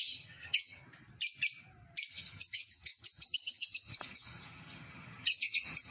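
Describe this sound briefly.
Caged lovebird doing its ngekek.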